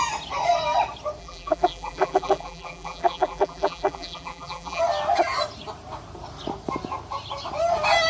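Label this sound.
rooster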